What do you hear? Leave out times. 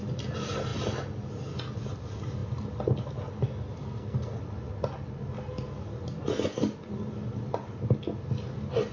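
Eating sounds: chewing and scattered short clicks and knocks like utensils on dishes, over a steady low hum.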